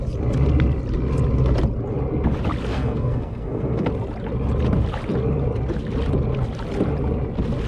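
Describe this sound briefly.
On-board sound of a fishing kayak on the water: a fluctuating low rumble with a hissing haze above it, broken by a few sharp clicks.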